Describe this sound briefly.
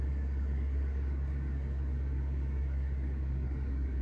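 Car's engine and road noise heard from inside the cabin while driving at speed on a highway, a steady low drone with no break.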